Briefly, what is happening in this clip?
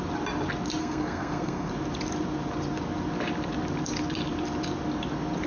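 A person chewing a mouthful of soft-boiled egg with runny yolk, faint wet mouth sounds with a few small clicks scattered through.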